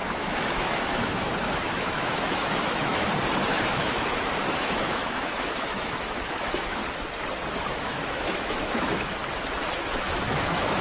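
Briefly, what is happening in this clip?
Ocean surf breaking on a beach.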